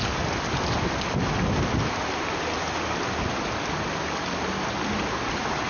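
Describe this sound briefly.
Steady hiss of falling rain, with a few faint ticks of drops.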